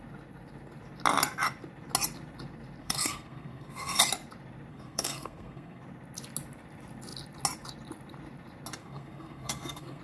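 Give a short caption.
Metal spoon clinking and scraping against a glass bowl while someone eats from it.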